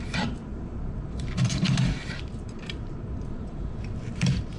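Chef's knife filleting a sea robin, cutting along the rib bones and knocking and scraping on the cutting board: a few sharp clicks, a cluster of them about two seconds in and another near the end.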